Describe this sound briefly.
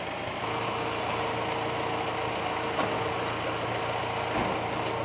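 A motor vehicle engine idling with a steady hum.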